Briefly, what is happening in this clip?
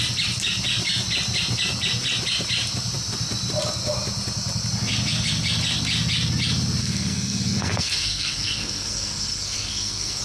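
Outdoor rural ambience: insects and birds calling.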